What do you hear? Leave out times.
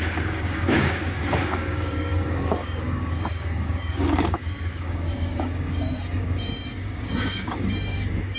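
Diesel truck engine running steadily, with several heavy knocks of rocks landing in the truck's bed.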